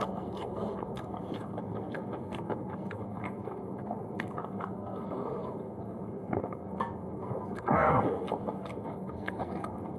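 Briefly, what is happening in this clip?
Close-miked mouth noises after eating: frequent small lip and tongue clicks over a steady hiss, as the mouth is wiped and water is drunk from a glass.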